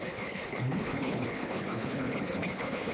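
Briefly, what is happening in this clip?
A 5-inch gauge ride-on model train, a small black locomotive hauling a riding car, running along steel track, its wheels clicking over the rail joints over a steady background din.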